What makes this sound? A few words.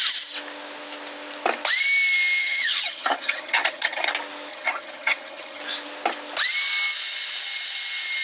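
hand saw, router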